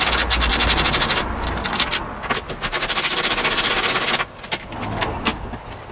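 Ratchet wrench clicking fast and evenly in two runs, about a second and a half each with a short pause between, while undoing the nut that holds the air intake tube's mounting bracket. A few light clicks and knocks of metal tools follow near the end.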